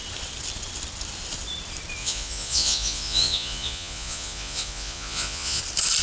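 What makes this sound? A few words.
deer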